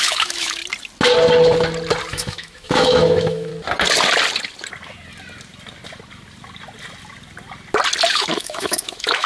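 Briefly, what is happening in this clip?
Water poured from a steel pot into a large cooking vessel.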